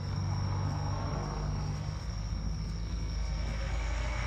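Insects chirping in a steady, high-pitched 'pii-pii' trill, over a low steady hum.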